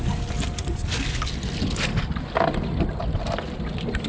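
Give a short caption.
Crab gill net being hauled by hand over the side of a small boat: irregular knocks, clicks and rustles of the wet net against the hull, over a steady rumble of wind on the microphone.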